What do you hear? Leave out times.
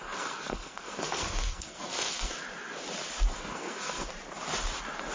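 Footsteps and the swish of dry prairie grass brushing against legs as a person walks through a field, irregular throughout.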